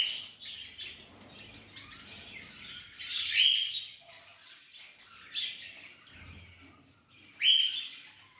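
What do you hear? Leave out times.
Budgerigars chirping.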